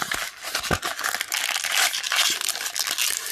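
A trading-card pack wrapper crinkling and tearing as it is pulled open by hand: irregular crackles, with one sharp click about half a second in.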